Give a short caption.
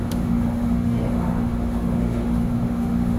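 A steady low hum over constant background noise, with a few faint clicks.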